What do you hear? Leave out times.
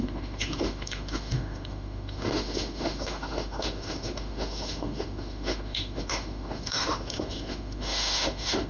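Close-up chewing and crunching of raw cucumber and lettuce eaten with a Lao eggplant and canned-fish dip: many short crisp crunches.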